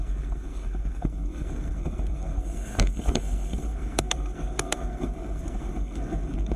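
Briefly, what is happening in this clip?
Wind buffeting the microphone over the rumble of a bicycle riding on rough ground, with a few sharp knocks and rattles.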